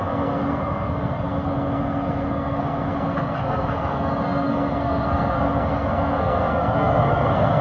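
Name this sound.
diesel locomotive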